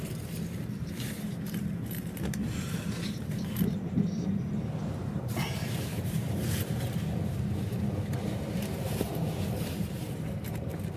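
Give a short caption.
Inside an E217-series electric commuter train rolling along a station platform: a steady low rumble from the motors and wheels, with scattered clicks and rattles from the running gear and car body.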